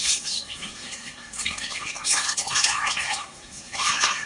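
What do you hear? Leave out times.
Washing up by hand at a kitchen sink: tap water running and splashing in spells, with knocks and clatter of dishes.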